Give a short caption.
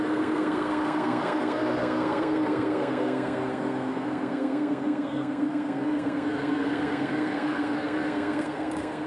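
EU07 electric locomotive departing and passing close by.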